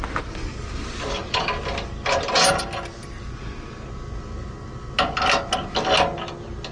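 Metal clinks and rattles of bolts and an adjuster being worked by hand on a tractor's three-point hitch stabilizer bar. They come in two bursts of quick knocks, with another knock near the end.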